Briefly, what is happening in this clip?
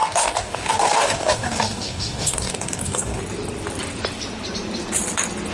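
Ping-pong ball bouncing and skittering on a tile floor.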